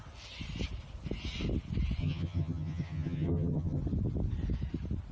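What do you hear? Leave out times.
Wind buffeting the microphone in uneven gusts.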